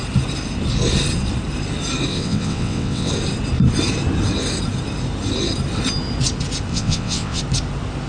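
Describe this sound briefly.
Steel head knife being stropped on a compound-dressed leather strop: faint scraping strokes of the blade across the leather, taking metal off and polishing the edge.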